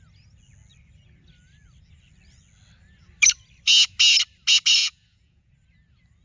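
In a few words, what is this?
black francolin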